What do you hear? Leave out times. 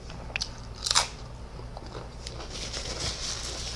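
Potato chips being bitten and chewed: a few sharp crunches.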